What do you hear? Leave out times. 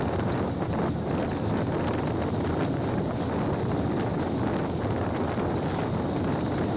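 Moving diesel locomotive heard from outside its cab, with wind buffeting the microphone: a loud, steady rush of noise.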